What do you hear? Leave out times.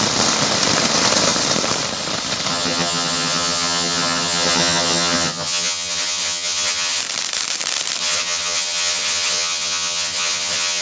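Two firework fountains spraying sparks with a continuous hiss and occasional faint crackles.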